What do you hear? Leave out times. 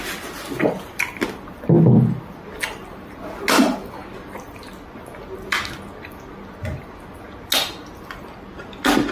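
Close-miked mouth sounds of a person eating eba and spinach soup: chewing and wet lip smacks.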